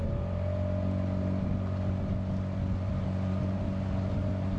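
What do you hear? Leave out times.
Small tiller-steered outboard motor pushing an aluminium boat along at speed.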